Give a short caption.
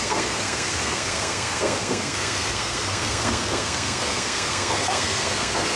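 Steady rush of running water, an even noise with no rhythm.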